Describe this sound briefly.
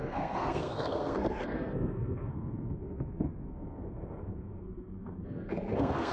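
Skateboard wheels rolling and carving on smooth concrete in a skate bowl.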